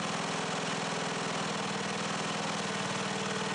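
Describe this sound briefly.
An 11 hp Briggs & Stratton engine running steadily under load, belt-driving a large Chrysler alternator that is supplying welding current. The alternator's heavy field load drags on the engine, which runs at raised RPM to make up for it.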